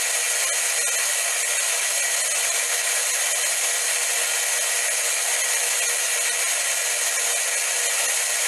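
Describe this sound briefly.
Electric blender motor running steadily at full speed, chopping the herbs for pesto.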